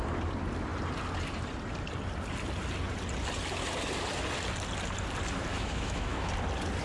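Wind buffeting the microphone, a steady low rumble, over small waves washing against the rocks of the shore.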